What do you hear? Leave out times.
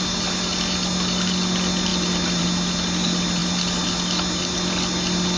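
Steady rushing of flowing river water, with a low steady hum underneath.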